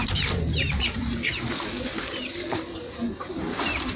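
Small birds chirping over and over: short, high, falling chirps, several a second, with a few soft knocks among them.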